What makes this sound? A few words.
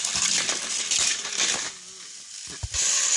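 toy train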